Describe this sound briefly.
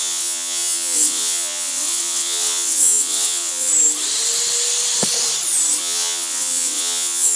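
Angle grinder with a sanding disc running against a hardwood block, shaping a curved handrail piece.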